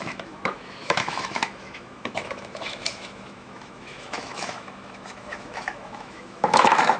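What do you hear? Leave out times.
Cardboard retail box and paper inserts handled on a desk: the box is slid, opened and rummaged, giving scattered scrapes, taps and rustles.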